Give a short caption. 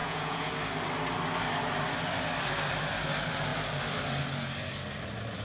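A pack of dirt-track modified race cars' engines running hard at racing speed.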